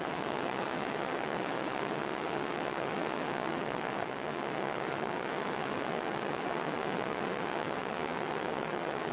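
Steady, loud rush of whitewater rapids: Class 3 river water breaking over waves and holes.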